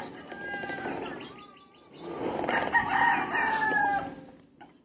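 Rooster crowing: two long crows, the second starting about two seconds in.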